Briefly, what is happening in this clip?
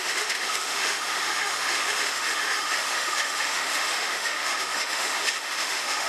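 Quad (ATV) under way on a rough trail: engine and drivetrain drone with a fast, steady mechanical rattle.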